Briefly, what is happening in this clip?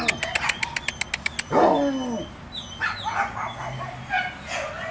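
Dogs barking and yelping in rough play.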